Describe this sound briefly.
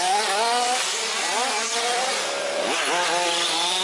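Several 1/5-scale four-wheel-drive RC trucks' small two-stroke petrol engines revving up and down as they race, their overlapping notes rising and falling constantly.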